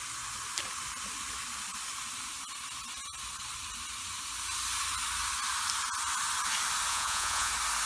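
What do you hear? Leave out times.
Aluminium powder fizzing in a sodium hydroxide and sulfide solution.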